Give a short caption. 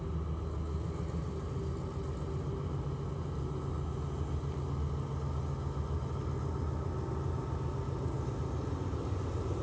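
A diesel train engine running with a steady low hum, slowly growing louder.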